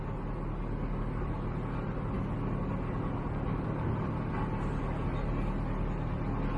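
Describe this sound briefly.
An engine running steadily under way, a constant low hum with a rushing noise over it, growing slightly louder.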